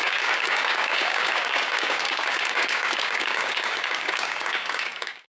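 Audience applauding, a dense patter of many hands clapping, which cuts off suddenly about five seconds in.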